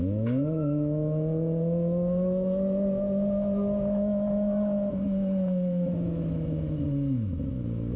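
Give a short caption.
Kawasaki Ninja sportbike's inline-four engine under way, its revs climbing and falling with the throttle. Several sharp drops and quick climbs in pitch.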